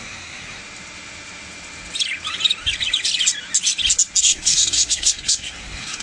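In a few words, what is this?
budgerigar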